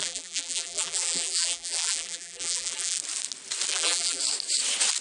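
Handling noise: irregular rustling and scraping with a few sharp clicks as the camera is moved about.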